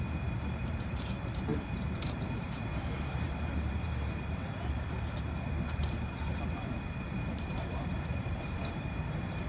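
Outdoor propane burner under a stockpot running with a steady low roar. Occasional sharp clicks come from metal tongs knocking against the pot as lobsters are moved in the boiling water.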